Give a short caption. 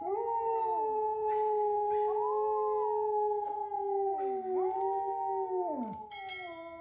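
Samoyed dog howling: long howls held on a nearly steady pitch.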